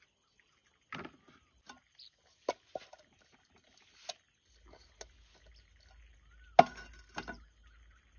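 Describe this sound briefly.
Camp cooking gear being handled.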